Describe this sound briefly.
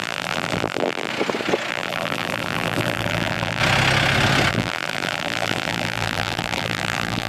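Farm tractor engine running steadily with frequent sharp clattering knocks.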